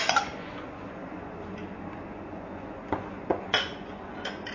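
A metal spoon beating an egg in a small glass bowl: rapid clinking of spoon on glass that stops about half a second in. A few single clinks of spoon and glassware come near the end.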